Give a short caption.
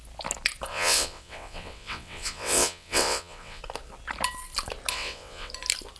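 Eating sounds from a person slurping black bean sauce noodles and chewing.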